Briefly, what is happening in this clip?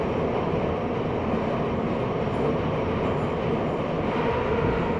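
Metro train running at speed, its wheels rumbling on the rails.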